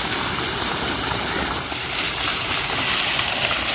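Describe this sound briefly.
Heavy, steady gush of water pouring from a pipe and splashing onto a buffalo's back and into a shallow channel of water.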